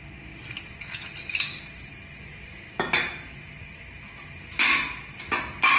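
Stainless-steel tumblers and a spoon clinking as they are handled and set down on the counter. There are light taps in the first two seconds, then about five sharp metallic clinks, the loudest near the end.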